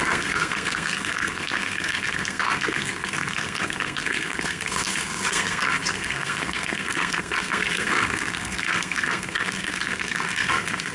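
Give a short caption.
A litter of one-month-old Jack Russell terrier puppies eating soft curd cheese from plastic bowls.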